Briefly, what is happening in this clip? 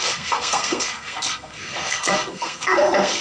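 A whiteboard eraser being rubbed across a whiteboard, making a soft, uneven rubbing hiss.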